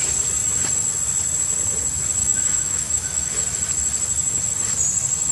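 A steady high-pitched insect drone, held on one tone, over a constant low rumble, with a few faint ticks.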